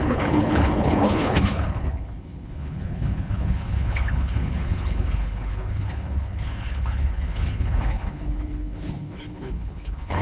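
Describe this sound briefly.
KMZ passenger lift: the automatic sliding doors close with a rolling, rattling run.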